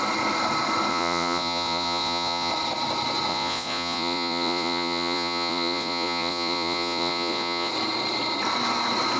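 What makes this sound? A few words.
electric motor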